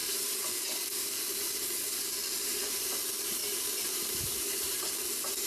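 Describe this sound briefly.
Frozen mixed vegetables with onion and garlic sizzling steadily in olive oil in a stainless steel pan as they are stirred, with a few light taps of the utensil against the pan.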